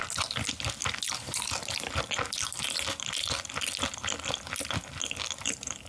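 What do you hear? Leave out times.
Close-miked chewing of raw gizzard shad: dense crunching and crackling from the mouth.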